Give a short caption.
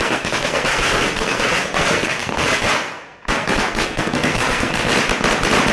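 Strings of firecrackers going off in a dense, continuous rattle of sharp bangs.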